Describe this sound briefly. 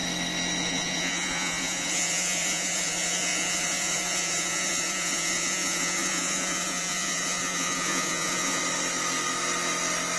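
CNC wood-turning lathe spinning and cutting a wooden blank, a loud steady machine hum with several whining tones that shift in pitch a few times.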